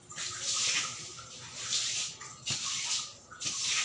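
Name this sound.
brush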